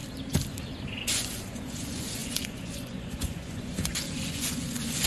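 Footsteps on dry fallen leaves: faint, irregular rustles and crackles over a faint steady low hum.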